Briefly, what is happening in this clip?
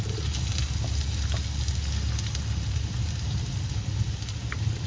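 Food frying in a cast-iron skillet as it is stirred with a wooden spatula.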